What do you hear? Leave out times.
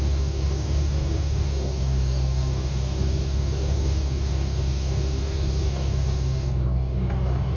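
Bus engine running steadily under way, with road noise.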